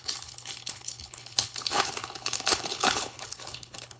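Foil wrapper of a Topps Chrome baseball card pack being torn open and crinkled, a dense run of crackling that dies away near the end.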